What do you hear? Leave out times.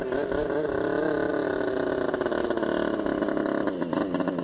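High-powered racing boat engine running flat out, its pitch climbing and falling as the throttle changes.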